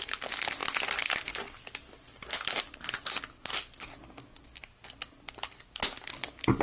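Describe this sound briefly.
Donruss basketball trading cards being flipped through by hand, card sliding off card in soft scattered ticks and rustles.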